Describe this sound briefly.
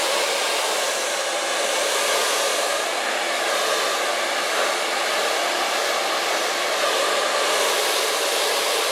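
A run of short rubbing strokes of a pad over leather, coming quicker.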